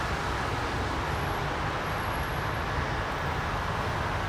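Steady roadway traffic noise: a constant rushing hiss over a low rumble.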